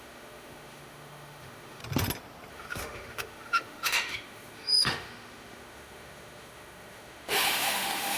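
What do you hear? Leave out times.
Scattered clinks and a run of sharp knocks.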